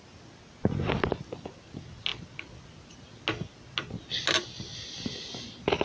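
Light clicks and taps from handling a Hen & Rooster small stockman pocketknife with its three blades open, as it is picked up, turned over and set back down in its box. The loudest clicks come in quick clusters near the start and near the end, with a soft rustle about four and a half seconds in.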